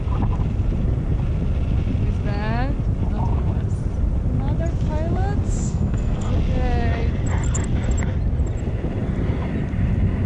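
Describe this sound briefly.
Airflow buffeting the microphone of a handheld action camera in flight under a tandem paraglider: a steady low rushing with short snatches of voices over it.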